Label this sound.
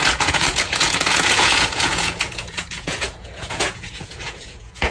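plastic bag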